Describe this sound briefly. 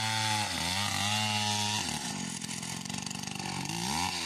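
Stihl chainsaw with a 36-inch bar ripping a coconut log lengthwise, the engine running hard under load, its pitch dipping and recovering over and over as the bar bites into the wood.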